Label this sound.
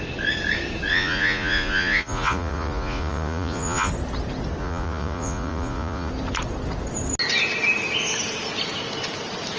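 birds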